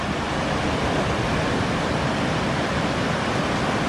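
Steady wash of ocean surf on a beach, mixed with wind noise on the microphone.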